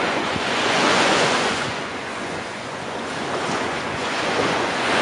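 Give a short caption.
Small waves breaking and washing up a sandy beach.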